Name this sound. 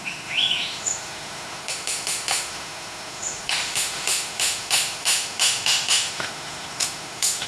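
digging tool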